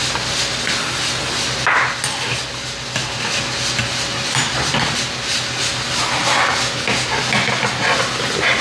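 Metal spoons stirring soup and clinking against earthenware ttukbaegi pots, with about eight sharp clinks over a steady hiss.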